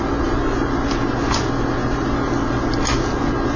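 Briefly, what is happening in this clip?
Computer mouse clicking: about seven short, sharp clicks at irregular intervals, over a faint steady low hum.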